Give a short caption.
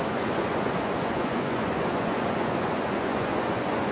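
A fast, high-gradient river rushing through whitewater rapids over rocks: a steady, unbroken rush of water.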